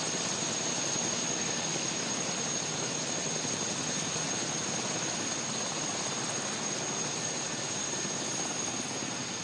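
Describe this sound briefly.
Presidential helicopter running on the ground with its main rotor turning: a steady rush of engine and rotor noise with a constant high whine above it.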